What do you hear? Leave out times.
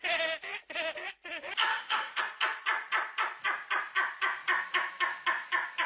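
People laughing hard in turn: a boy's laugh.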